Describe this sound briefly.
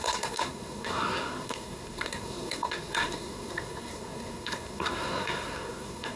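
Small screwdriver working the tiny screws under the bogie of a Hornby Class 56 model locomotive: scattered faint clicks and a few brief scrapes at irregular intervals, with the plastic model being handled.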